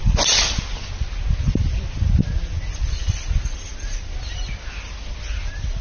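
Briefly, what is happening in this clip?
Outdoor golf-course ambience with birds chirping over a low rumble.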